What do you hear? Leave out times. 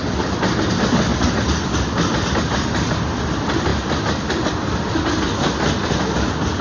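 Freight train cars rolling past.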